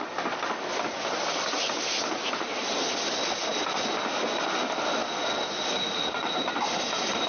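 Passenger coaches of a steam-hauled train rolling past close by, their wheels clacking over the rail joints. A thin, steady, high squeal from the wheels joins about two and a half seconds in, and the sound cuts off suddenly near the end.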